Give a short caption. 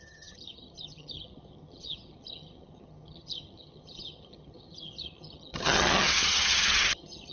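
Small birds chirping in quick, repeated calls.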